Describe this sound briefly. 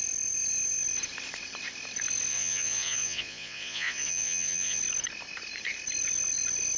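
Night chorus of calling insects.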